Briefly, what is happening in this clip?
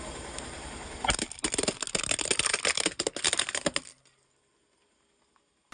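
A car tyre rolls over hollow plastic toys and crushes them, giving a rapid run of cracks and snaps over the low hum of the car's engine.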